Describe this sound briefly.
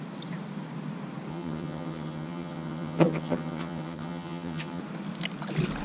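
Kayak paddle strokes dipping and splashing in the water, a few brief splashes at a time.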